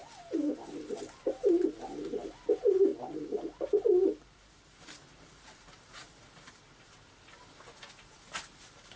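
Domestic pigeon cooing: a run of low, rolling coos that stops about four seconds in.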